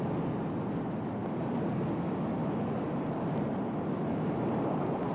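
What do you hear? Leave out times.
Steady low rumbling noise.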